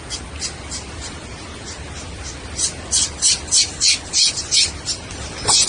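Paintbrush strokes of acrylic paint on a hardboard panel: a few light strokes, then about three strokes a second from about two and a half seconds in, and a quick run of short scrubbing strokes near the end.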